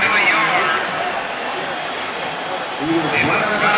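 Steady background murmur of a large stadium crowd, with faint talking in the first second and again near the end.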